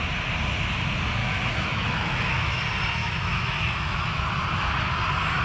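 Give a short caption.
Embraer 190 airliner's twin General Electric CF34 turbofans running at taxi power: a steady jet whine and hiss over a low rumble.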